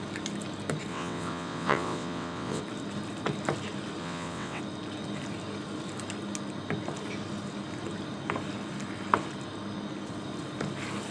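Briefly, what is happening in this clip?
Thick meat curry sizzling and bubbling in a pan while it is stirred with a wooden spoon.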